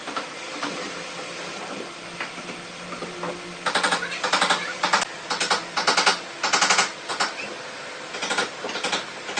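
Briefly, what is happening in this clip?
Bristle paintbrush scrubbing epoxy resin along the edge of a tabletop in quick, scratchy strokes.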